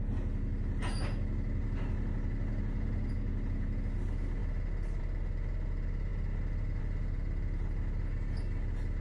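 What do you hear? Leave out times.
Double-decker bus idling at a stop, its engine running with a steady low throb, heard from inside the top deck.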